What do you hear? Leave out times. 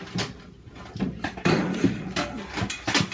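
Rocks being set into an aquarium, knocking and clacking against each other and the tank glass, with scraping.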